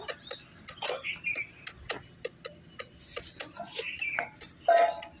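Quick, sharp tongue clicks repeated about three to four times a second, a person calling a puppy, with a short voiced sound about four and a half seconds in.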